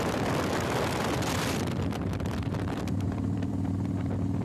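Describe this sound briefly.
Motorcycle engine running on the road.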